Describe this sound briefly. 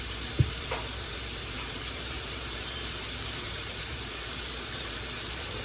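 Floured chicken pieces frying in hot oil in a skillet: a steady sizzle throughout.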